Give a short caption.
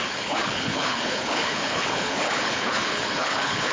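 Hunslet Austerity 0-6-0ST saddle-tank steam locomotive hauling its train at about 5 mph, heard from a carriage window: a steady hiss of steam with many small knocks and clanks.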